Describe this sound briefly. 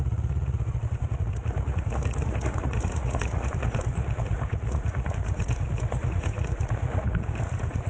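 Motorcycle engine running steadily while riding along a loose gravel track.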